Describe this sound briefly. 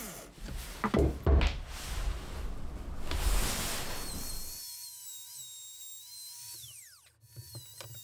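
Handheld trim router run in several short bursts, cutting into wood.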